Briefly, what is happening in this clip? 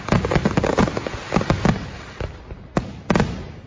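Aerial fireworks going off.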